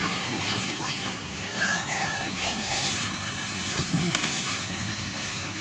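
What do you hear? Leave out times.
LG direct-drive front-loading washing machine running in its spin cycle.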